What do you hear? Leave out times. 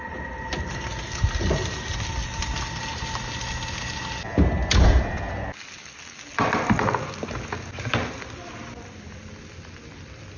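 Hot pan of oven-baked salmon sizzling with a steady hiss.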